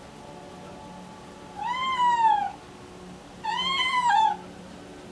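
A deaf pregnant cat in pre-labor meowing twice, two drawn-out meows that rise and then fall in pitch, the second starting a little under two seconds after the first.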